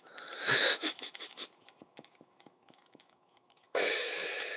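A loud breathy exhale a little under a second in, then faint small clicks of a precision screwdriver working the screws of a plastic toy figure, and a sudden steady hiss from about four seconds in.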